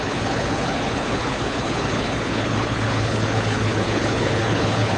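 Ford 6.2-liter gasoline V8 idling steadily, heard with the hood open.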